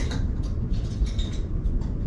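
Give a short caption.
Irregular knocks, clicks and clatters of household activity out of view.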